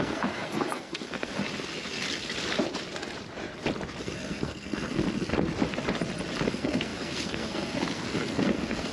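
Mountain bike riding down a woodland trail: tyres rolling over dirt and roots, with a continuous clatter of rattles and knocks from the bike over the bumps.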